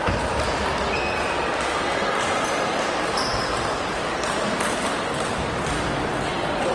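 Table tennis rally: a celluloid ball clicking back and forth off bats and table, over the steady hubbub of a large hall where other matches are being played.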